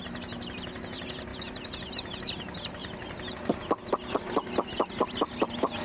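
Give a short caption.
Baby chicks peeping continuously with many short high cheeps.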